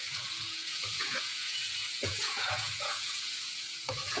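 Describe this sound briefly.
Chicken pieces with spices frying in ghee in a karahi, sizzling steadily, while a metal slotted spoon stirs them and scrapes and knocks against the pan in irregular clinks.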